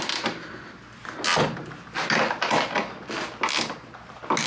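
Combination wrench working a bolt on a snowblower's steel frame: a series of short metallic clicks and scrapes, about seven strokes at uneven intervals.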